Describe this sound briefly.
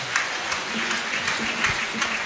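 Congregation applauding.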